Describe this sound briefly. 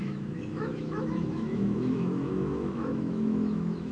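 Stone mano rubbing and scraping toasted sesame seeds on a volcanic-stone metate, over small birds chirping.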